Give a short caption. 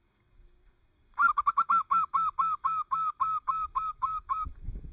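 Zebra dove (perkutut) calling.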